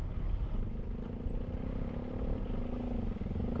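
KTM 390 Adventure's single-cylinder engine running at low speed with a steady hum over a low rumble as the motorcycle slows.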